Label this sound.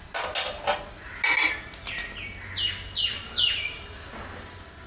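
metal clinks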